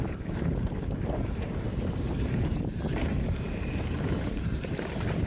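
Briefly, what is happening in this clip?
Wind noise on the microphone over the rumble and rattle of a Commencal META TR29 mountain bike rolling over a dry dirt trail, with many small irregular knocks from the bumps.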